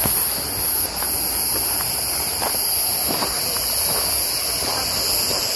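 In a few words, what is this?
insects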